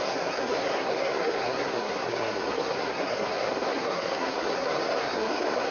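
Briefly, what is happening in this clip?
Delta Speed XS RC flying wing heard from its onboard camera in flight: its motor and propeller run with a steady whine, mixed with rushing airflow.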